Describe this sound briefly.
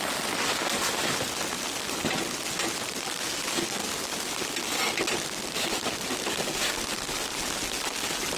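Steady hiss of wind and falling snow, broken by scattered sharp taps and knocks as camping gear is handled.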